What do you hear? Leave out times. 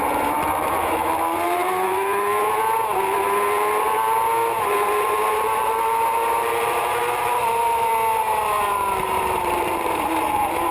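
Kawasaki ZX-6RR track bike's inline-four engine heard from on board at speed.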